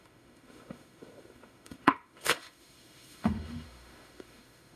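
A person drinking cola from a plastic bottle: quiet swallows, then a sharp click about two seconds in, a short breathy exhale just after it, and a low thud a little over three seconds in.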